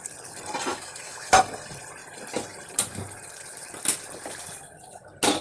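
Onions in water boiling hard in an open aluminium pressure cooker: a steady bubbling, broken by a few sharp clicks or pops. The bubbling drops away near the end, just before a loud clank.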